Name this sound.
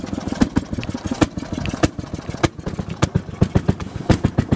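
rail speeder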